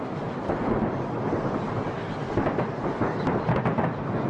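Fireworks display: aerial shells bursting in a dense, unbroken run, many bangs a second overlapping with crackle and rumble.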